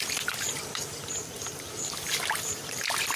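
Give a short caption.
Hands scooping mud and grabbing at catfish in shallow muddy water: irregular splashes and sloshing.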